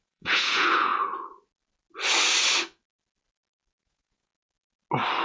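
A man breathing deeply as an exercise: a long inhale, then a short, louder blow out through the mouth, then another deep breath near the end.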